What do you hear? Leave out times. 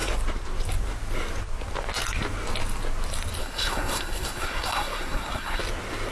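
Close-miked biting and chewing of sachima, fried-dough puff bars topped with pumpkin seeds and sesame, with sharp, irregular crunches scattered throughout.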